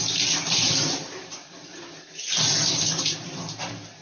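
Tap water running into a stainless-steel kitchen sink as hands are rinsed under the stream. It comes in two spells: one over about the first second, and another from about two and a half seconds until near the end.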